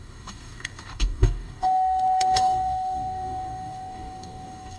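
Buick Enclave power liftgate opened from the dash button: a few sharp clicks and a low thud, then a single steady warning tone that starts about two seconds in and fades slowly.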